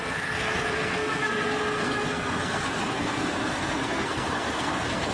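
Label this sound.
freight train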